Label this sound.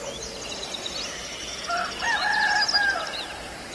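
rooster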